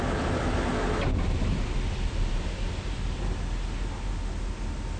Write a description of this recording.
tourists in adjacent room got up early. their bathroom was build into our room, walls made out of plywood. sounds of shower and water flowing in pipes at different pressure. various pounding sounds as they move around their room. the recorder wasn't set to high gain so you can imagine how loud the sound of their shower was. interesting sonic experience in a hotel at five in the morning.